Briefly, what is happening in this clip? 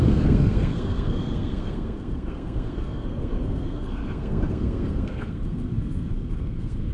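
Wind rushing over the camera microphone in flight under a tandem paraglider.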